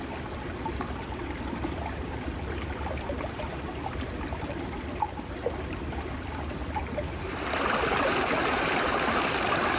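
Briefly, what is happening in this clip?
Small snowmelt stream running between banks of snow and ice, a low, steady flow.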